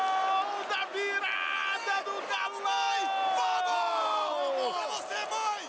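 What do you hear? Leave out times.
A Brazilian TV commentator's goal call.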